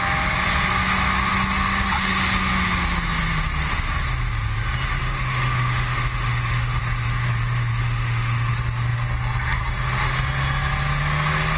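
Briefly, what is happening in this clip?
Ford Escort RS Cosworth's turbocharged 2.0-litre four-cylinder engine pulling hard on track.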